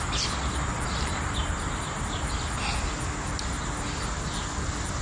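Outdoor ambience: faint, short high bird chirps repeating over a steady low rumble, with a sharp click just after the start and a softer one about three and a half seconds in.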